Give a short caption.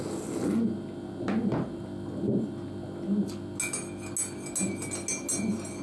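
A metal teaspoon stirring coffee in a ceramic mug.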